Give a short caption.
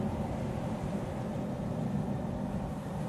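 Audi Q3 SUV driving along a road at a steady cruising speed: a steady mix of engine and tyre noise with no change in pitch.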